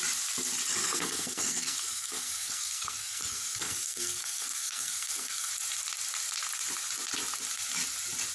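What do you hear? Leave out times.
Onions and greens sizzling in hot oil in a clay pot.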